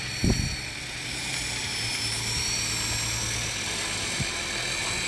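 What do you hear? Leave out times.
Electric Align T-Rex 450 Pro RC helicopter.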